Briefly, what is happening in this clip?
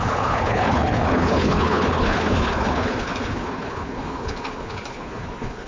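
A passing vehicle.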